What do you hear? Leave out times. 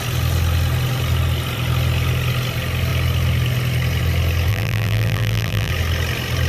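Antique farm tractor engine running.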